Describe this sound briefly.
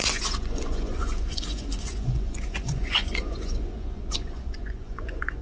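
Clear slime squeezed by hand.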